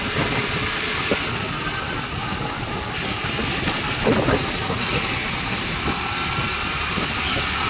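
Scooter riding along a road: steady engine, tyre and wind noise buffeting the microphone, with brief knocks about a second in and a louder one about four seconds in.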